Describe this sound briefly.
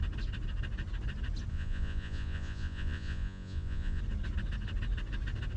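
Mother dog panting steadily over a low background rumble.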